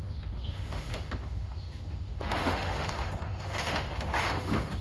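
A couple of seconds of rustling and scraping about halfway through, fitting the canvas canopy tarp dragging over the lawn tractor. Faint bird calls and a low steady outdoor rumble sit underneath.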